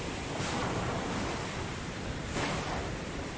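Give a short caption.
Thunderstorm: a steady hiss of heavy rain, with thunder cracking sharply several times and rolling in deep rumbles.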